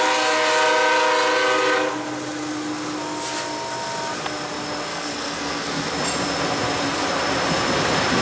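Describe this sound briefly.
BNSF diesel locomotives passing with their engines running loud.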